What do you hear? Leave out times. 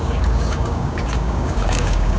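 Two pit bull puppies play-fighting: scattered snaps and scuffles of jaws and paws over a steady low rumble.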